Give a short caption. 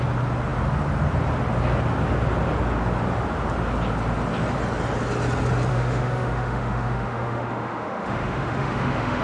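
Street traffic: a steady mix of car and truck engines running at low speed with tyre noise.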